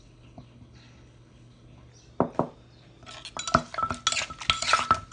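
Wooden pestle knocking in a wooden mortar while a metal spoon clinks and scrapes against it as the papaya salad is pounded and mixed. A couple of knocks come about two seconds in, then a rapid clatter follows for about two seconds.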